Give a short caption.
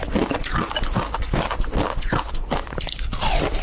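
Packed shaved ice soaked in passion fruit juice being bitten and chewed.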